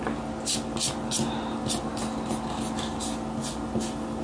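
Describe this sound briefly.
A coin scraping the silver coating off a scratch-off lottery ticket in short repeated strokes.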